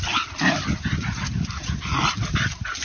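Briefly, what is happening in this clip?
Several German Pinschers playing rough, panting and scuffling as they chase and wrestle, in short irregular bursts.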